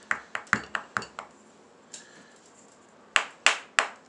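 A hammer tapping a hand-held plaster block, knocking off small chunks and powder. There is a quick run of about six light taps, a pause, then a steady series of louder, sharp strikes about three a second.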